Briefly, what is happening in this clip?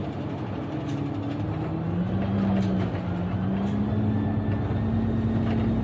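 Alexander Dennis double-decker bus engine running at a steady idle hum with scattered clicks and rattles from the cab.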